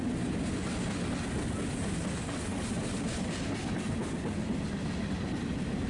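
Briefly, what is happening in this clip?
A Union Pacific dirt train's open-top freight cars rolling past close by: a steady rumble of steel wheels on the rails with a clickety-clack over the rail joints.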